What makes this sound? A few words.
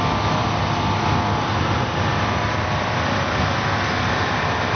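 drag car engine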